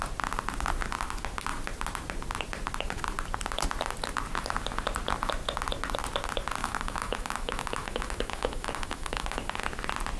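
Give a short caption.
Fingernails scratching and tapping on a glossy crocodile-textured case, close to the microphone, making a continuous run of dense, crisp clicks and scratches.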